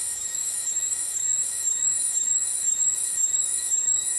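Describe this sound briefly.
Loud chorus of forest insects.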